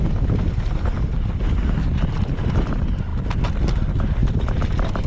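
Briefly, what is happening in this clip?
Mountain bike running fast down a rocky dirt trail: wind rushing on the microphone, with the tyres crunching over loose stones and the bike clattering over bumps.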